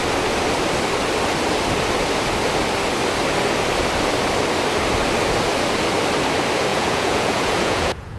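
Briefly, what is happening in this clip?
River water flowing in a steady, full rush.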